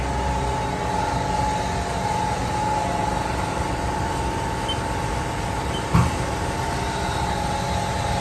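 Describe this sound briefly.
Steady hum of powered-up machine-shop equipment: several steady tones over a low rumble.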